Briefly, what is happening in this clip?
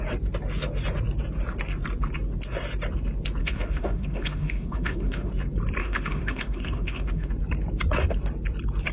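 A person chewing food close to the microphone, with a dense run of irregular short clicks and mouth noises.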